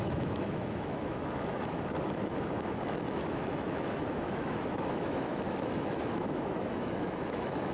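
Continuous din of many fireworks and firecrackers going off across a city, blurring into a steady rumble, with a few faint pops standing out.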